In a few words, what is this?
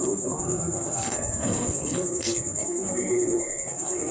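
plastic wire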